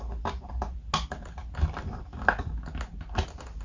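Irregular small clicks and taps from a small screwdriver working the screw terminals of a Sonoff Mini smart switch as a wire is fastened, over a low steady hum.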